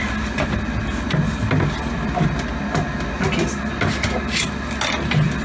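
Scattered light knocks and clicks, about one or two a second at irregular intervals, from tools and the cabinet being handled while a vanity is leveled, over a low steady hum.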